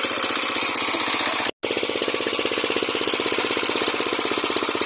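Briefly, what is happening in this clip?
Small engine-driven water pump running steadily with a rapid, even chugging beat while it pumps water out of the pond.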